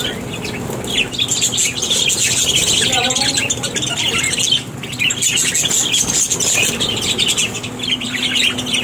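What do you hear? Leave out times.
A flock of budgerigars chattering and chirping in a dense, continuous warble with short lulls, mixed with wing flutters as birds fly in and shift about.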